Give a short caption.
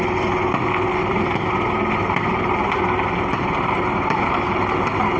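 Transit concrete mixer truck running, its diesel engine and turning drum making a steady drone.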